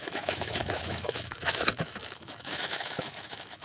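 Plastic packaging crinkling and rustling in irregular handfuls as a bulb in a clear plastic bag is pulled out of its cardboard box and handled, with a few small clicks.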